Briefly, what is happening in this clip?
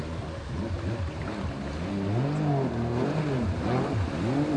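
Stand-up jet ski engine revving up and down again and again, its pitch rising and falling in quick arches, over a steady rushing hiss.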